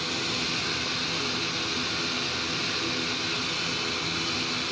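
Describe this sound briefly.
ATR 42-500 turboprop airliner, its Pratt & Whitney PW127 engines running on the ground: a steady propeller drone under a constant high turbine whine, with no change in power.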